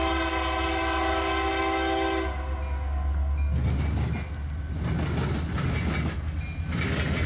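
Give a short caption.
A Union Pacific diesel locomotive's multi-tone air horn sounds four blasts: long, long, short, long, the grade-crossing signal.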